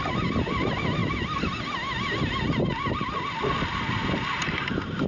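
Fishing reel whining steadily as line is wound in, its pitch wavering up and down, stopping shortly before the end.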